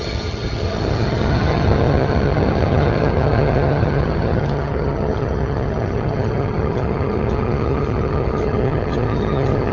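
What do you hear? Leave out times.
EMD G22CW-2 diesel-electric locomotive's two-stroke diesel engine idling with a steady throb.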